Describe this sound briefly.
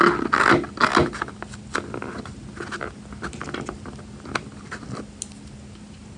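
A slime-filled rubber balloon squeezed and turned in the hands.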